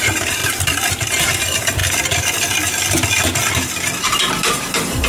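Wire whisk stirring a thin custard mixture in a stainless steel saucepan, its wires scraping and clicking irregularly against the pan's sides and bottom.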